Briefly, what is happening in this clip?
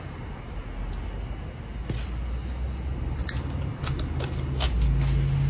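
Small metal clicks and scrapes of a screwdriver and loose screws and covers as a Walbro diaphragm carburetor is taken apart by hand. The light clicks are scattered over a low rumble of handling on the bench.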